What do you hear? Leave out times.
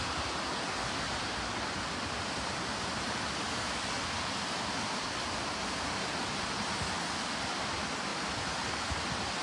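Steady hiss of rain and car tyres on a wet road.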